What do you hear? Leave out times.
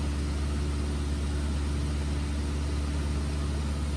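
Light single-engine propeller airplane's engine and propeller droning at a steady pitch, heard from inside the cockpit.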